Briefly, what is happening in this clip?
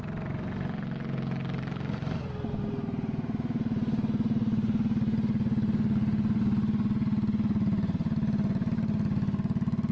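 Tillotson 212 single-cylinder four-stroke engine on a mini bike running under way, its pitch rising and falling as the throttle opens and closes.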